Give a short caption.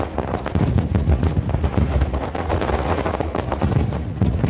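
Aerial fireworks display by Senatore Fireworks: a rapid barrage of shell bursts, many overlapping bangs and pops in quick succession with no pause.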